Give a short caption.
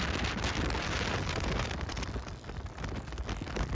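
Wind buffeting the microphone.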